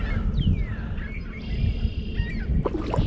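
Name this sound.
wind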